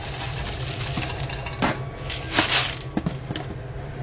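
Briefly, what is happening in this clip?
Ground plastic flakes poured onto a perforated metal hopper grid, rattling and clicking.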